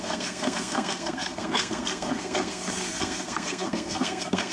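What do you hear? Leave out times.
A utensil stirring cake batter in a bowl.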